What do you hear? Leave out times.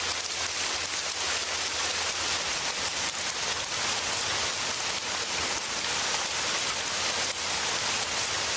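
Heavy rain falling steadily: a dense, even hiss that does not change.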